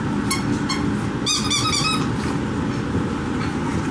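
Squeaky plush dog toy squeaking as a puppy chews it. It gives one short squeak, then a quick run of about five squeaks about one and a half seconds in, then another near the end, over a steady background hum.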